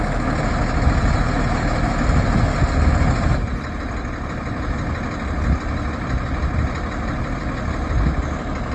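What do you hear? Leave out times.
1992 Ford F700 bucket truck engine running steadily while it powers the hydraulic aerial boom, which is being swung and raised.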